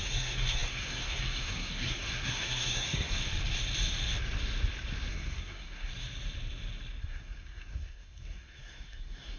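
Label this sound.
wind noise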